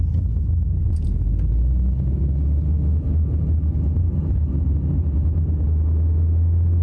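A car driving: a loud, steady low rumble that cuts off suddenly near the end.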